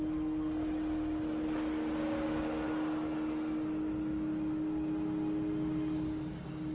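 Steady hum with one strong held tone and fainter tones above it. A rushing swell comes up about one and a half seconds in and fades. The sound shifts with a brief dip near the end.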